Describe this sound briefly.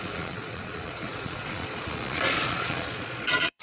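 Chopped tomatoes and peas sizzling in an aluminium pot while a slotted metal spatula stirs them, scraping the pot now and then.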